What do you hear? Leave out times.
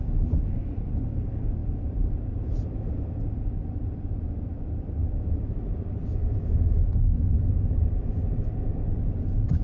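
Car driving.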